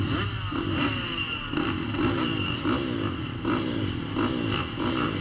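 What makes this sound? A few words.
motorcycle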